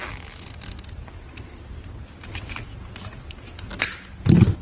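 Nylon zip tie pulled tight around a taped wire splice, a short rasp as it runs through its ratchet, then a single sharp snip about three and a half seconds in as side cutters cut off the tail, followed shortly by a dull knock.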